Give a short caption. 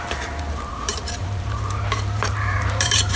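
A metal spoon stirring thick fish-head curry in a pot, with a few sharp clicks of the spoon against the pot.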